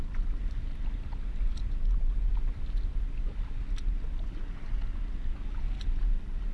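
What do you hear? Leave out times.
Kayak being paddled through swells.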